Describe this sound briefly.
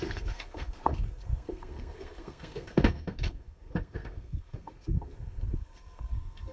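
Wind rumbling on the microphone and water against a small boat's hull, with scattered knocks and clatter on deck as a fish is reeled in, landed and handled.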